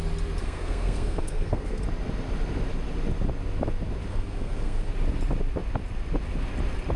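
Toyota AE86 Corolla Trueno driving at a steady speed, heard from inside the cabin: a low engine drone and road rumble, with wind buffeting the microphone. A steady engine tone fades about half a second in.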